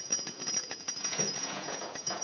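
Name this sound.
cat toy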